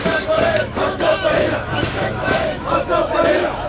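Large crowd of protesters shouting and chanting slogans together, many voices at once, with sharp strikes repeating about twice a second.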